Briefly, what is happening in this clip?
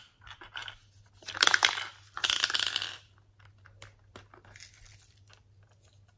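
Glitter and sprinkles poured and shaken from a plastic bottle onto slime in a glass dish: gritty, crinkly rustling in two long runs of bursts with quieter gaps between them.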